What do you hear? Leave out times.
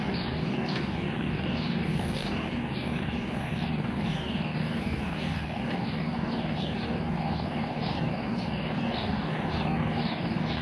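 Outdoor riverbank ambience: a steady low drone.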